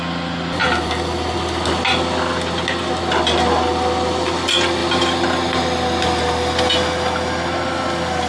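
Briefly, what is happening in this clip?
Valmet harvester's engine and hydraulics running steadily, with scattered sharp cracks and knocks of branches and wood as the toothed brush rake on its harvester head rakes and grips slash and stumps.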